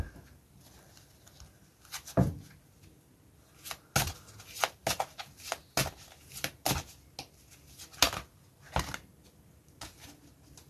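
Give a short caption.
A deck of large divination cards being shuffled and dealt out by hand.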